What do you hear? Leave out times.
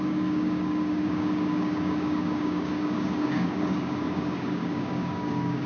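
Inside a New Flyer D40LF diesel transit bus under way: its Cummins ISL engine and Allison B400R automatic transmission drone steadily over road noise. The engine note drifts a little up and down with speed, and a faint high whine rises and falls above it.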